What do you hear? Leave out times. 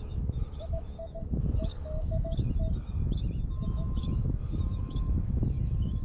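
Metal detector beeping over a target in short repeated tones.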